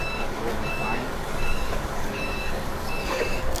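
Forklift's reversing alarm beeping steadily: a short high beep about every three-quarters of a second, six in all.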